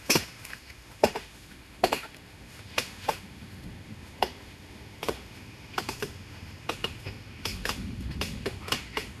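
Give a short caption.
Machetes (parang) chopping into the green branches of a fallen tree.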